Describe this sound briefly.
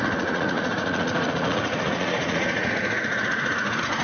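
Miniature ride-on railway train running along the track, wheels clattering over the rails.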